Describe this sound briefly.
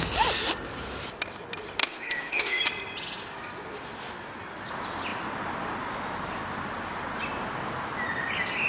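Outdoor ambience with a few bird chirps.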